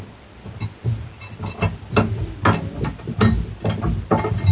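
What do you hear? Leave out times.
Irregular small metallic clicks and ticks of screws being backed out with a screwdriver and a side plate being worked loose on a replica championship belt.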